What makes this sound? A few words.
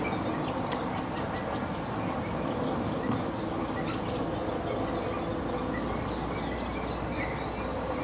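birds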